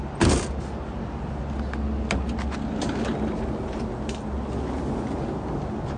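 A loud single thump about half a second in, then a few light clicks and knocks as the van's door and cabin fittings are handled, over a steady low hum.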